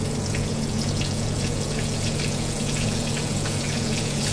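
Flour-coated beef pieces frying in oil that is not yet fully hot: a steady bubbling sizzle with fine crackles, over a low steady hum.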